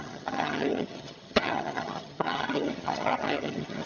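A metal ladle stirs and scrapes shallots frying in a large aluminium pot, with two sharp clinks of the ladle against the pot, about a second and a half and two and a half seconds in. Pitched sounds carry on in the background.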